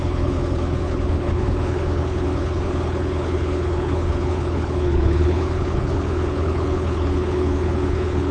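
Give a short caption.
Diesel engine of a Case vibratory road roller running steadily at a modest throttle as the roller drives slowly forward, its drum vibration off, heard from the operator's seat.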